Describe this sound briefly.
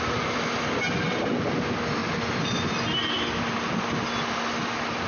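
Locomotive-hauled passenger train approaching along the track, a steady rumble with a faint continuous low hum.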